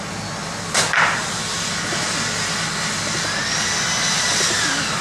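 Steady outdoor background noise with two sharp clicks in quick succession about half a second in. Near the end, a faint drawn-out tone rises and then falls.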